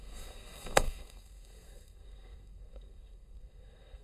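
Golf club striking the ball on a short pitch shot: a short rush of sound builds into one sharp click about a second in.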